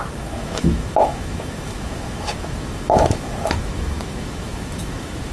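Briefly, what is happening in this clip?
Clear glass mixing bowl knocked as cream cheese is dropped into it with a spatula.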